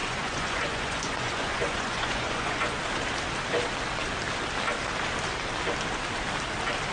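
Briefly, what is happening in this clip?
Steady rain falling: an even hiss dotted with many small ticks of drops.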